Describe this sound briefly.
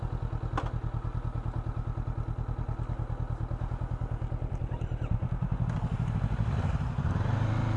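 A parallel-twin sport motorcycle engine running at idle with even, rapid firing pulses.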